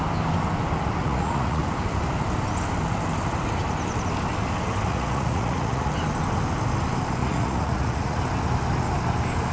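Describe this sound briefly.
Steady road traffic noise: a continuous hiss with a low hum underneath.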